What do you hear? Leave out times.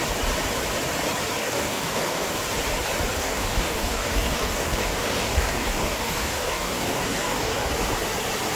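Small mountain waterfall pouring into a rock plunge pool: a steady, even rush of falling water.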